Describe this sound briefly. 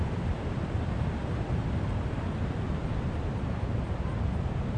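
Steady, unbroken rush of water, as from a waterfall or river rapids.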